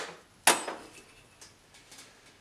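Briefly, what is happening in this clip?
Metal tools clanking against an open car differential carrier.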